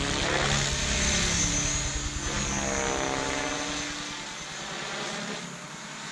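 Electric 550-size RC helicopter in 3D flight, its brushless motor and rotor whining steadily. The pitch slides up and down as the head speed and load change through manoeuvres. It drops a little in level past the middle and picks up again near the end.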